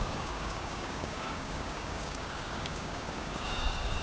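Steady rain falling, a constant even hiss, with a faint high tone coming in near the end.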